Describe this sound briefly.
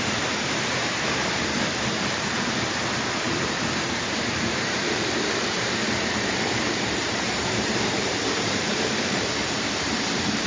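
Tamanawas Falls pouring down in a steady, unbroken rush of falling water, heard up close from the rock alcove behind the falling curtain.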